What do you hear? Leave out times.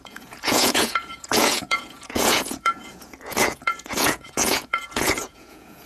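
Wooden spoon and chopsticks tapping and scraping a plate to gather the last of the jjajang sauce.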